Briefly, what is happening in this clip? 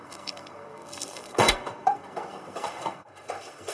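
Metal spatula knocking and scraping against a kadai as rice and meat curry are tossed together: a sharp knock early on.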